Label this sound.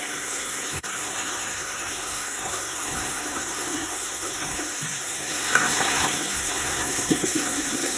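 water tap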